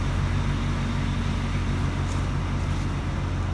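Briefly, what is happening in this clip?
A vehicle engine idling with a steady low drone that does not change.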